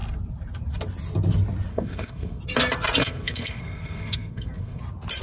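Light metallic clinks and jingles, a quick cluster of them about three seconds in and one more near the end, over a low steady rumble.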